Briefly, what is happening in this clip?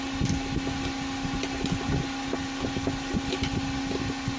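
Screwdriver and hands working on a plastic pressure washer trigger gun: many small, irregular clicks and taps of plastic and metal as the housing screws are turned. A steady low hum runs underneath.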